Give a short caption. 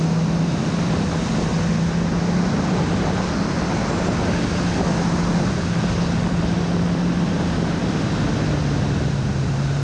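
Yamaha WaveRunner personal watercraft engine running at a steady cruise over the rush of water and wind.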